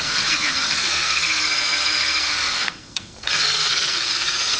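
Power drill spinning a thread tap through bolt holes in an engine block, cleaning out the threads. It runs in two goes with a short stop about three seconds in, its whine rising as it spins up.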